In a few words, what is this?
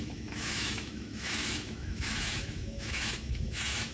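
broom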